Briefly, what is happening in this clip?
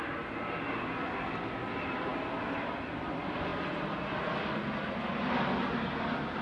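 Jet airliner on its landing approach passing low overhead.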